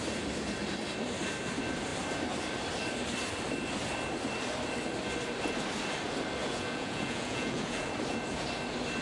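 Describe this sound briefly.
Freight cars rolling past at trackside: a steady rumble of steel wheels on rail with clickety-clack over the joints, and a faint steady high whine above it.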